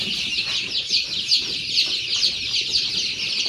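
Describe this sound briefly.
A large crowd of young turkey poults and kadaknath chicks peeping without pause. Many short, high, falling peeps overlap into one continuous chorus.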